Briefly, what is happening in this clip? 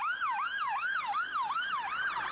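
Fire engine sirens on an emergency run.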